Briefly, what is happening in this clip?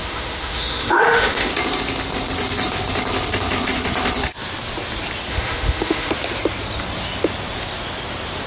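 Eight-week-old puppies barking in short, high single barks.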